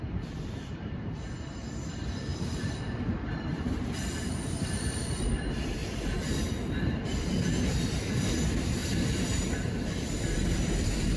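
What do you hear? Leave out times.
A train passing on the nearby railroad: a heavy rumble with high, steady wheel squeal.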